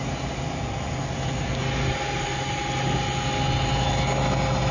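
The self-contained refrigerated case's condensing unit is running: the newly replaced hermetic compressor gives a steady hum with a faint steady whine above it, and grows louder about four seconds in. The compressor is running normally and pulling the case temperature down.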